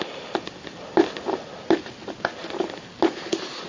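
Hands handling a shoe close to the microphone: scattered light taps and rubs with a few sharper clicks, the loudest about a second in.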